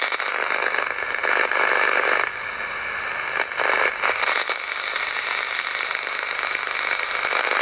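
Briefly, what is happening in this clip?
Static from the loudspeaker of an AOR AR1000 scanner receiver whose antenna is held at the prongs of a power adapter's mains plug.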